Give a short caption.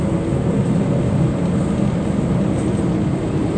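Class 442 (Bombardier Talent 2) electric multiple unit heard from inside the passenger cabin while running at speed. A whine of several tones from the traction drive climbs slowly, over a steady rumble of the running gear on the track.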